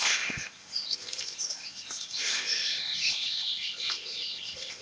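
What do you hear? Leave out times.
Small birds chirping and twittering, many short overlapping calls.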